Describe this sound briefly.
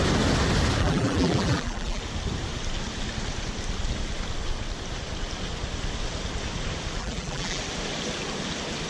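Sea surf breaking and washing over rocks, a steady rush of white water with wind buffeting the microphone.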